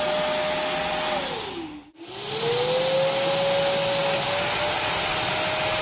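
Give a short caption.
American Micronic wet and dry vacuum cleaner running, a steady rushing of air under a single motor whine.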